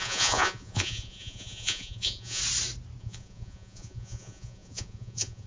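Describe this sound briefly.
Paper handling: the pages of a disc-bound planner and a sticker sheet rustling.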